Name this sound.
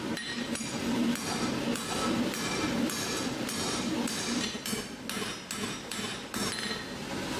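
hammer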